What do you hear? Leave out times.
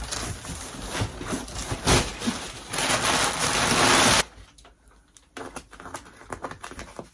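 Flat cardboard shipping boxes and crumpled kraft packing paper being handled as a carton is unpacked: rustling, scraping and sliding of card.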